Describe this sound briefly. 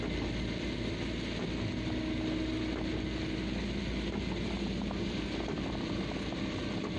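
Steady cabin noise of a car driving through heavy rain on a wet road: a low engine hum under a wash of tyre and rain noise.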